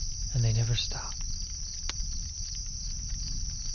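Outdoor ambience of a steady, high insect chorus over a low rumble, with a few scattered clicks. About half a second in comes a brief low voice-like call lasting under a second.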